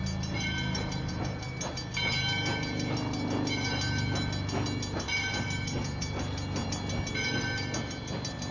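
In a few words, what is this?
steam locomotive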